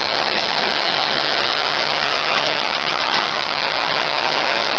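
Large-scale garden-railway model freight train rolling past on its track: a steady rushing clatter of metal wheels over rail with faint clicks.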